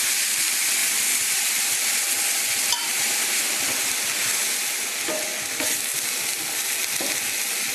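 Milk sizzling and hissing steadily as it hits a hot pan of ghee-fried bread cubes, while a wooden spatula stirs the mix, with a sharp click about two and a half seconds in and a few light knocks later on.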